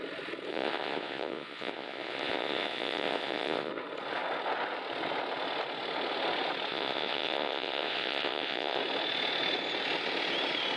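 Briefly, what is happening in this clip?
Engines of several vintage Ford farm tractors running steadily as they drive past one after another in a procession.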